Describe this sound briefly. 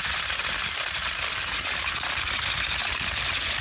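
Two battery-powered TOMY Trackmaster toy engines, Harvey and Whiff, running head to head on plastic track with a steady, rapid rattling buzz of their motors and gears.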